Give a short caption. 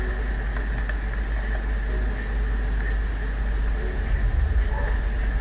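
Scattered sharp clicks of a computer mouse and keyboard as objects are selected, over a steady microphone hum with a faint high whine.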